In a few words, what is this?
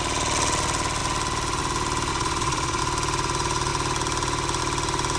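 Stirling engine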